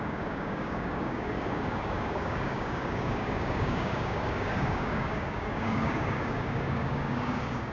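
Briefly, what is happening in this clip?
Steady city street traffic, cars and other motor vehicles driving past.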